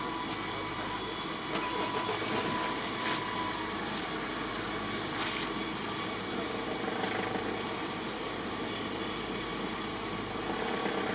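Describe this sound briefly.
Diamond wire saw cutting through the bridge body, a steady mechanical run with a steady whine.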